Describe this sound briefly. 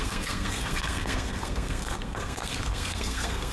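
A metal spoon stirring a thick mayonnaise sauce in a stainless steel bowl, with frequent irregular clinks and scrapes of the spoon against the bowl.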